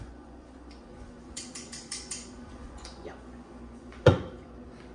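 Light clinks and taps of bottles and glasses being handled while shots are mixed, then one louder knock about four seconds in.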